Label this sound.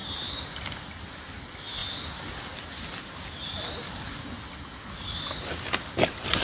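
insect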